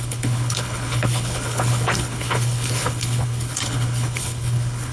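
Soft, scattered clicks and taps of craft supplies being handled and set down on the work mat, with one sharper tap nearly four seconds in, over a low steady hum.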